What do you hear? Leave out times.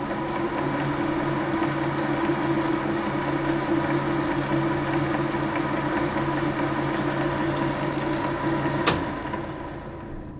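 Boxford metal lathe: a few sharp knocks.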